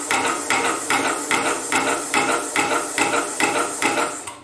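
Small single-cylinder compressed-air engine with an eccentric-driven piston valve, running on shop air: a hiss of air with a rhythmic puffing clatter at about two to three beats a second. It stops abruptly near the end as the air is shut off.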